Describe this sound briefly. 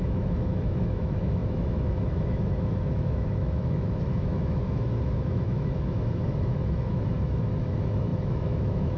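Cabin noise of an Embraer ERJ-170 airliner on the ground with its GE CF34-8E turbofans at idle: a steady low rumble under a steady whine.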